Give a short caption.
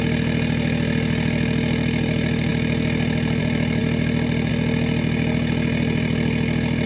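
BMW 525 TDS 2.5-litre straight-six turbodiesel started and heard at the tailpipe of its straight-through 70 mm exhaust, which has no catalytic converters.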